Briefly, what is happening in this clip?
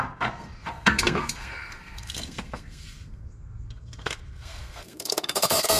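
Light metallic clinks and scrapes of hand tools.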